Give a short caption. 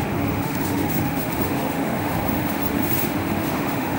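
Pencil scratching on drawing paper in fine strokes, over a steady background hiss.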